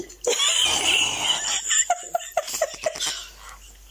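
A person coughing and spluttering, then a quick run of short laughs.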